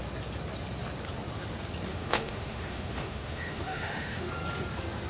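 Outdoor ambience: a steady high-pitched insect drone with faint bird calls, and one sharp click a little over two seconds in.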